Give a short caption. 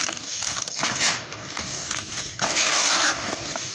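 Hands crunching and raking through dry crumbled sand-cement in a plastic bucket, crushing small clods and letting the dusty grit pour and sift back down. The sound comes as several separate bursts of crunching and hissing with gritty clicks in between.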